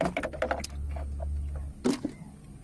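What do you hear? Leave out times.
Scattered knocks and taps on a small fiberglass boat, with water sloshing in its bottom as fish are handled.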